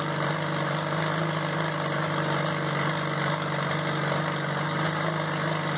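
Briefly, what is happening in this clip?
Caterpillar RD4 bulldozer engine idling steadily, running again after sitting for 20 years.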